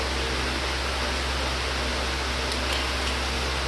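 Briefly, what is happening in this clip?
Steady low hum and hiss of room noise, even throughout, with no distinct events standing out.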